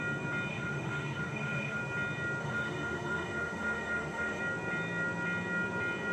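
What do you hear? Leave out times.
A train approaching.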